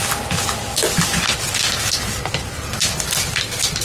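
Trading cards being gathered and stacked by hand, giving faint scattered clicks and rustles.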